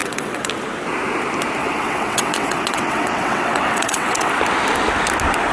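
Wood campfire crackling, with frequent sharp pops and snaps over a steady rush of a rocky river.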